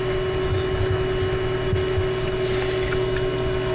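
Steady background hum with a low rumble and scattered soft low thumps, and no clear event standing out.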